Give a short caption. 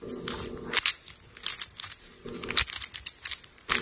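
Stickerless, non-magnetic Yuxin Little Magic 3x3 speed cube being turned by hand: quick plastic clicking and scraping of the layers as they turn, in flurries of rapid moves with short pauses between.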